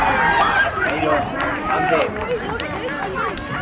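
Overlapping shouts and calls from several young voices at a youth softball game, with no clear words, loudest in the first second.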